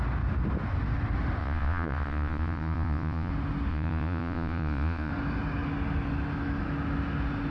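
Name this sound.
jet airliner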